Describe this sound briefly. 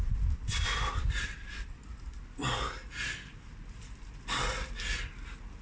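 A man breathing hard and forcefully through a set of single-arm kettlebell reps.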